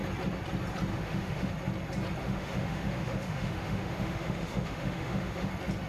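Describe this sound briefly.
Belt-driven 1925 American 18-inch engine lathe running and taking a cut on metal bar stock, with its flat belts and line shaft making a steady rhythmic clatter.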